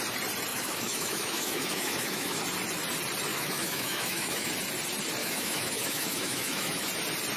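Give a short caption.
Crushed-stone railway ballast pouring steadily out of a hopper wagon's chute onto the track bed, a continuous rushing rattle of stones.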